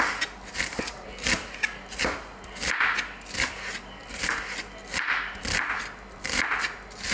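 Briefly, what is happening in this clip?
Chef's knife chopping red onion on a cutting board.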